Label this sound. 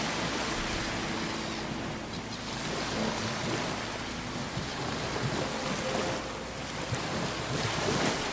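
ocean waves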